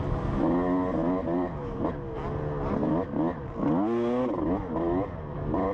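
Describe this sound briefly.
Honda CR250 single-cylinder two-stroke motocross engine ridden hard. It revs up through the gears again and again, rising and falling in pitch, with brief drops each time the throttle is shut for a corner.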